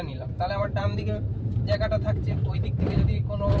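Steady low engine and road hum heard from inside a Suzuki car's cabin as it drives slowly, with voices over it and a brief swell of noise about three seconds in.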